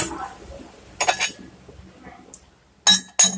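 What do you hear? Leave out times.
Glass clinking on glass: a glass cover knocking against a cut-glass bowl a few times, each a short ringing clink, with quiet gaps between.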